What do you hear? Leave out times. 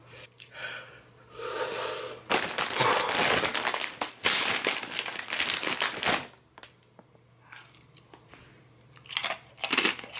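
Crinkling and crunching of a snack bag being handled and Takis rolled corn tortilla chips being chewed. It comes in two long loud stretches.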